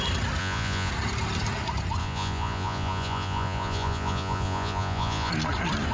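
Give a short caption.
Busy city street traffic heard from a moving cycle rickshaw: a steady rumble of engines and road noise.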